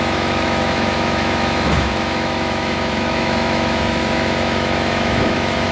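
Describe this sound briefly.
Air compressor starting up and running steadily.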